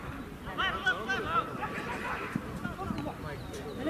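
Indistinct shouts and calls from rugby players and sideline onlookers during play, loudest about a second in, over a steady outdoor background rumble.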